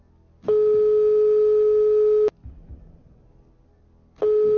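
Telephone ringback tone as an outgoing call rings on the other end, waiting to be answered. It is a steady beep at one pitch lasting about two seconds, a pause of about two seconds, then the beep again near the end.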